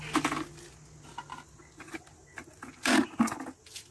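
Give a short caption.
Cast cement flower pot being worked free of its rigid plastic mould: knocks, crackles and scrapes.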